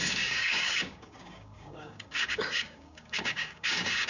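Scraping and rubbing against wood as a wire-fishing rod is worked through a joist cavity: one long scrape lasting about a second at the start, then a string of shorter scrapes in the second half.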